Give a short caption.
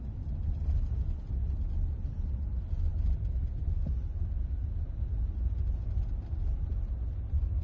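Steady low rumble of a car driving, heard from inside the cabin: road and engine noise with no break.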